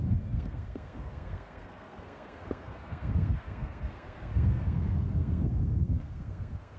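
Wind buffeting a camcorder microphone in gusts: a low rumble that swells and drops away several times, with a steady hiss in the lulls.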